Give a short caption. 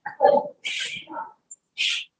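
A few short, quiet spoken phrases from a person's voice, off-microphone, with silent gaps between them.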